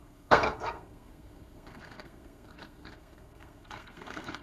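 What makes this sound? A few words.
plastic bag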